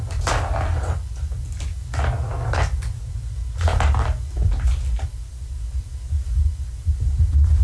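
Kittens playing with a Catit plastic trackball toy and moving about on carpet: a few scattered rustles, rattles and light clicks over a steady low hum.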